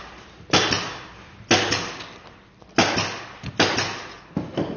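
A run of sharp knocks, about one a second, five in all, each ringing briefly and dying away, from wooden beehive frames being assembled.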